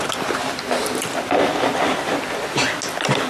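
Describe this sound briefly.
Scattered light clicks and soft rustling from a handheld camera being handled and swung around.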